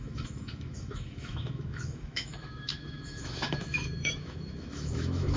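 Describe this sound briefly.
A spoon clinking and scraping against a plate of food.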